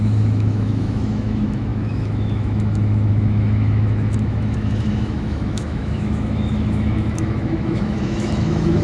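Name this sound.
motor hum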